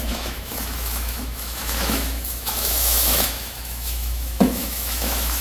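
Boxed items being lifted out of a cardboard shipping carton packed with bubble wrap: rustling of plastic wrap and cardboard, with a few light knocks of box on cardboard, the strongest about four and a half seconds in. A steady low hum runs underneath.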